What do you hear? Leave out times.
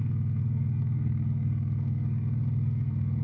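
Light aircraft's piston engine and propeller running steadily in cruise flight, heard from inside the cockpit.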